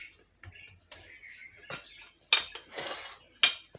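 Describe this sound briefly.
A wooden rolling pin and hands knocking and tapping on a marble countertop while dough is pressed flat.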